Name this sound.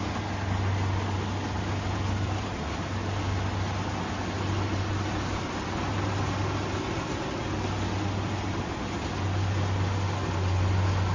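combine harvester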